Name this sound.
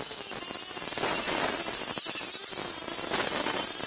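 angle grinder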